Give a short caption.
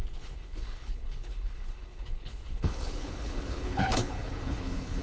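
Passenger train running: a steady low rumble inside the car with scattered sharp clicks and knocks.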